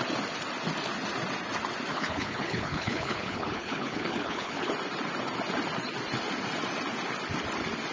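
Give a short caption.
Shallow creek rushing over stones in a small riffle: a steady babble of flowing water.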